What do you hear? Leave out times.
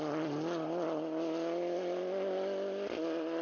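Rally cars at full speed, one after another. First a Volkswagen Polo R5's engine revs up and down through the gears and climbs in a long pull.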